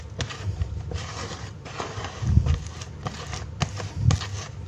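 A plastic rice paddle stirring and scraping a damp, crumbly pellet fishing-bait mix around a plastic basin: irregular rasping and small clicks, with a couple of soft knocks of the paddle against the basin.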